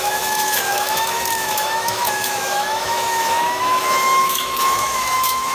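Numatic Henry cordless vacuum running with a spinning-brush floor head pushed over a rug: steady suction rush and a two-pitched whine that drifts slowly upward, with a few light clicks. The brush is struggling to spin on the cordless machine's low suction.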